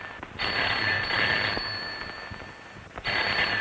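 Desk telephone bell ringing in repeated long rings: one ring ends just after the start, another runs from about half a second to two seconds in, and a third begins near the end.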